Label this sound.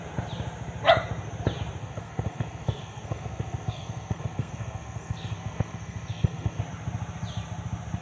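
bird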